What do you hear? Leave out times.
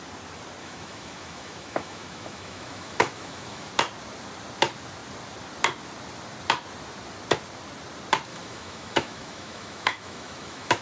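Machete blade striking a wooden stick to split and shape it.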